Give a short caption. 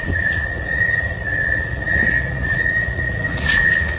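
Night insects calling: a steady, high pulsing trill with a fainter high hiss above it. Under it are a low rumble and a few sharp clicks.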